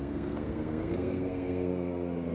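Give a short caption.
Kawasaki Z900's inline-four engine running steadily at low speed.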